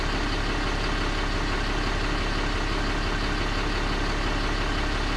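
Ram 3500's Cummins 6.7-litre straight-six turbodiesel idling steadily, heard from inside the cab, running just after a new turbocharger and actuator were fitted.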